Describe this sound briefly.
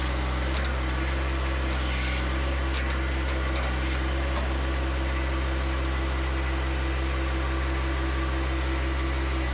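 John Deere 1025R compact tractor's three-cylinder diesel engine running at a steady speed.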